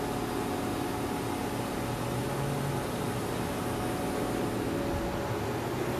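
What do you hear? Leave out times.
Steady hum and rushing air noise of machinery and ventilation running in a machine shop, with a faint low drone and a few faint steady tones; no cutting or spindle run-up.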